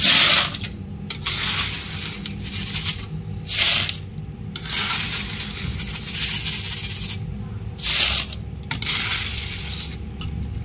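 Sea snail shells clattering against each other and a wire skimmer as batches are scooped out of boiling water and tipped out: three loud rattling bursts about four seconds apart. The boiling water bubbles between them.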